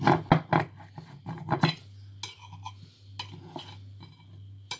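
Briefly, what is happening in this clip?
Knife cutting a slice from a sponge cake, its blade scraping and clicking against the plate underneath in short, irregular strokes.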